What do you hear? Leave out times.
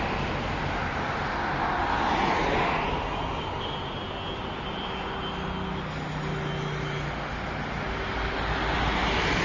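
Highway traffic passing close by: a tourist bus, cars and a truck each swell and fade as they go past, with tyre noise on the wet road surface.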